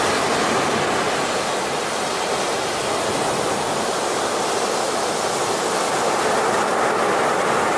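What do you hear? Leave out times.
Ocean waves breaking on a beach.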